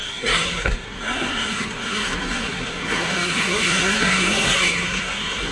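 KTM 125 SX single-cylinder two-stroke motocross engine revving hard under throttle. The revs rise about half a second in, a thump comes just before the one-second mark, and then the engine holds high and fairly steady revs.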